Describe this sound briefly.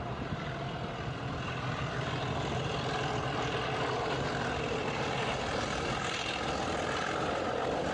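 Two Class 37 diesel locomotives, each with an English Electric V12 engine, growling as they haul a train of coaches past.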